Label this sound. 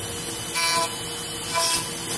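CNC router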